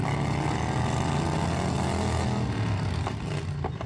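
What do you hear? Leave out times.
Several modified racing lawn mower engines running hard together, their overlapping pitches rising and falling again and again as the mowers accelerate and back off.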